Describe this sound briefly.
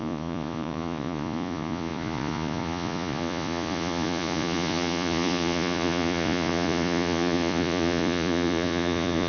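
Algiers Metro train running in the station, a steady rumble that echoes through the vaulted hall.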